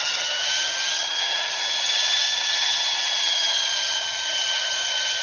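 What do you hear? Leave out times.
Rolls-Royce Spey turbofan engines of a Hawker Siddeley Nimrod running on the ground with a steady whine at idle.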